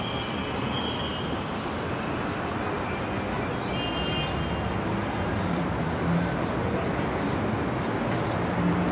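Steady wash of city traffic noise, with faint brief tones in it now and then.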